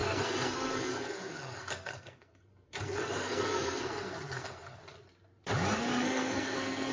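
Electric mixer grinder (mixie) blending ice cubes, milk and Oreo biscuits, switched on in three short runs. Each of the first two fades before the motor is started again; the third starts with a rising whine and then holds steady.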